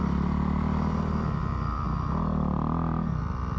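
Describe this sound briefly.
Dirt bike engine running, its revs rising and falling several times.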